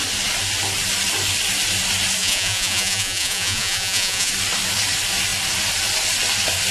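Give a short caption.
Marinated lamb frying in a nonstick pan over a gas flame: a steady sizzling hiss, with a low hum underneath.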